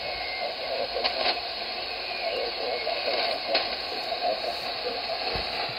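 Shortwave band static from a Radioberry software-defined receiver tuned to single-sideband on the 75-metre band: a steady hiss in a gap with no station transmitting, with a few faint crackles.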